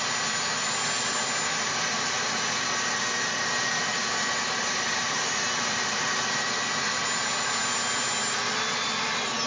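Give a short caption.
A metal lathe spinning a hobbed extruder drive gear for a 3D printer while a hand-held rotary tool with a small disc runs against it. Together they make a loud, steady power-tool whine whose pitch wavers slightly.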